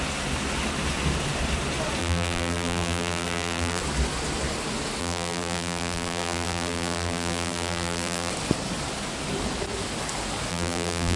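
Heavy rain pouring steadily, an even hiss of rain on the trees and the flooded street.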